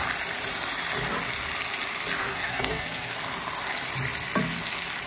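Chicken pieces sizzling steadily in hot oil in a pot with fried onion and pepper as they brown, stirred now and then with a wooden spoon.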